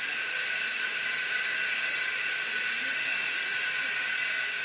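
Steady hiss with several high, steady whining tones, the even sound of running machinery.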